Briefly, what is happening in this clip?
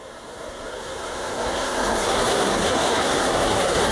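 Shallow creek running over rocks in riffles: a steady rush of water.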